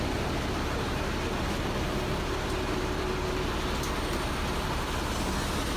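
Concrete mixer truck's diesel engine running steadily, heard close up as a constant low rumble.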